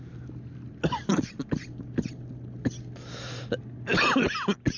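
A person coughing hard in short fits, a cluster of harsh coughs about a second in and another, louder cluster near the end, over the steady low hum of an electric trolling motor.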